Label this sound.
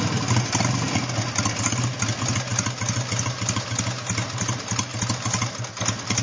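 motorcycle engine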